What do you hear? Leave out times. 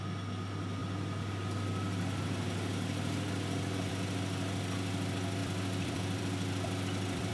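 Siemens Siwamat 960 front-loading washing machine in its intermediate spin.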